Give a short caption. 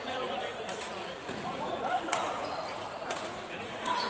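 Badminton rackets striking a shuttlecock in a doubles rally.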